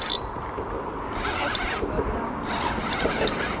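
Wind rumbling on the microphone, with faint scattered clicks from a spinning fishing reel while a large hooked fish is being fought on the rod.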